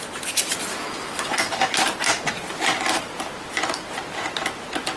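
Plastic battery pack being handled and fitted into the battery bay along the back edge of an Acer Aspire V5 laptop: an irregular run of light clicks and taps, thickest in the middle.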